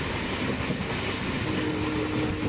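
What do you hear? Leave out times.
Express passenger train running at about 110 km/h, heard from an open coach doorway: a steady rush of wind and wheel-on-rail noise.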